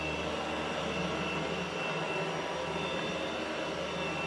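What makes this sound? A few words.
vacuum mop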